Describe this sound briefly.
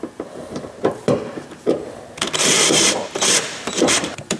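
Cordless power driver tightening the mounting screws of a mud flap into the fender, run in a string of short trigger bursts.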